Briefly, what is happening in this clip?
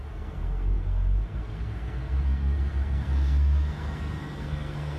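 Diesel multiple unit pulling away from the platform.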